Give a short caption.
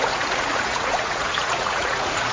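Gentle stream running steadily over rocks, a continuous babble dotted with many small splashes.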